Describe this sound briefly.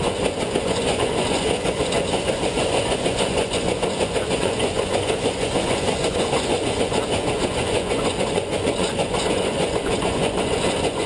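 Steady running noise of a narrow-gauge K-36 steam locomotive (No. 487) rolling along the track, heard from up front at its headlight: an even, continuous rumble of wheels and running gear.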